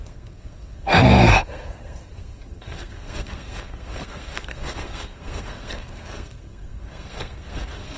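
A person's loud, breathy sigh about one and a half seconds in, after a short sound at the very start; then only faint rustling and small clicks.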